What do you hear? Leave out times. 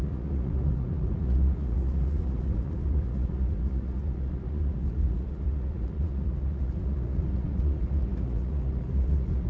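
Car driving on a city road, heard from inside the cabin.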